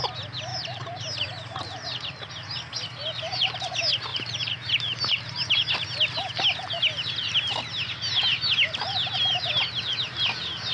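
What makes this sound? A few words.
chicken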